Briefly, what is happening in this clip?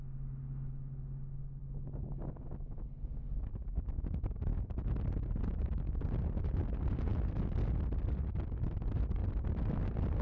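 Car engine running steadily at highway cruising speed, heard from inside a moving car.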